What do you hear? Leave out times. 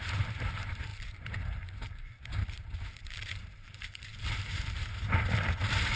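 Blizzard wind gusting across a helmet camera's microphone.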